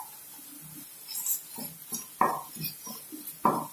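Wooden spatula scraping and stirring ginger-garlic paste into frying onion paste in a kadai, in a few short separate strokes that begin about a second in.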